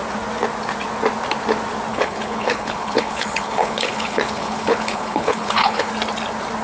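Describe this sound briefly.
Close-miked chewing of a mouthful of seafood stir-fry with rice: many small, irregular wet mouth clicks, with a few sharper clicks standing out. A faint steady hum sits underneath.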